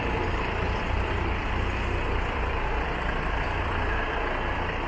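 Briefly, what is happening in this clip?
DAF CF85 tractor unit's Paccar MX 410 hp inline-six diesel idling steadily, with a deep low rumble.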